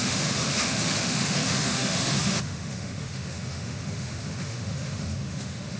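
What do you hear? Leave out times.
Steady rushing noise of floodwater and rain pouring down a city street, heard through a phone recording.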